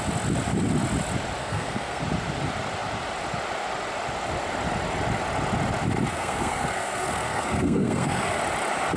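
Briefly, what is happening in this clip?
EP2D electric multiple unit approaching from a distance: a steady running noise that grows slowly louder. Irregular low gusts of wind buffet the microphone and are the loudest moments.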